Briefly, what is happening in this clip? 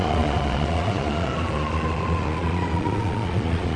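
Electric metro train whining, several tones slowly falling in pitch over a steady low rumble.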